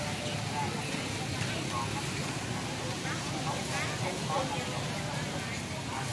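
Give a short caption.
Busy street ambience: scattered chatter of many people over a steady low rumble of road traffic and motorbikes.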